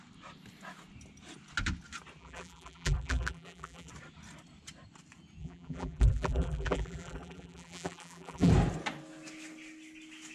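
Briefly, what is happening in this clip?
Footsteps and small clicks and knocks.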